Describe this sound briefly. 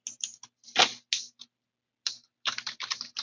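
Typing on a computer keyboard: a few scattered keystrokes, a short pause.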